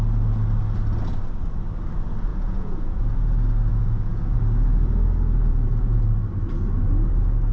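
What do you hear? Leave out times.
Bus engine running and road noise heard inside the cabin while driving, the engine pitch rising and falling a few times.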